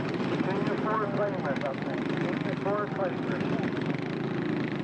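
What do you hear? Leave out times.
Go-kart engines running on a dirt track, rising and falling in pitch, mixed with spectators talking.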